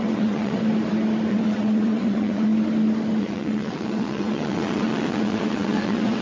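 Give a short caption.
Steady hum of a CAF 6000-series metro train standing at the platform with its doors open, a constant low tone over a dense background of noise, with faint crowd murmur.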